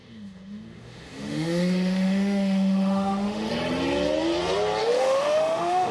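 Lamborghini Aventador's V12 engine: the revs fall away at first, then from about a second in it pulls hard, the note held briefly and then rising steadily under full acceleration, inside a road tunnel. The sound breaks off suddenly near the end.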